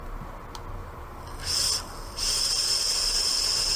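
Air drawn through the tank of a KIMSUN TC40W Mini vape kit, airflow fully open, while the coil fires in temperature-control mode at 300 °C. A short hiss comes a little over a second in, then a longer, steady, high-pitched hiss from about two and a half seconds in. The draw is clean, with no gurgling.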